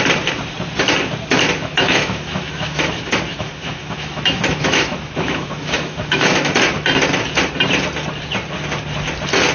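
Silicone spatula stirring and scraping a flour-and-butter roux around an aluminium pot, in short irregular strokes, with the mixture sizzling faintly over low heat.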